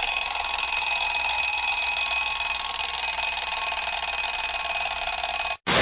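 Alarm clock ringing steadily, several high tones held unchanged, starting abruptly and cutting off suddenly near the end.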